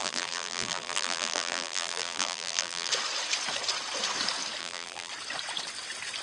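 Seawater sloshing and trickling, a steady wash of noise scattered with many small splashy ticks.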